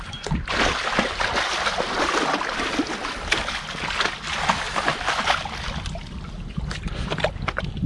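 Water splashing and slapping as a hooked trout thrashes in a landing net at the surface, busiest for the first six seconds or so and then settling.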